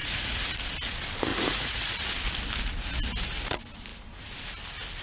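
Dry, tall grass stalks rustling and crackling as they brush against the camera pushing through them, with a few faint ticks and one sharp click nearly four seconds in, after which it goes quieter.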